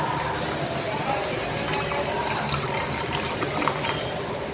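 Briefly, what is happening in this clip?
Liquid trickling and splashing as the clear top water is poured off the settled sediment.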